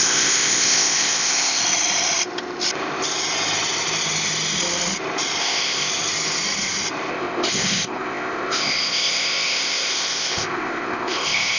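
Lathe gouge cutting a spinning apple wood blank, a loud steady scraping hiss broken by several short gaps as the tool comes off the wood.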